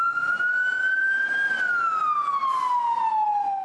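Fire truck siren sounding one long wail: the pitch climbs for about the first two seconds, then falls slowly.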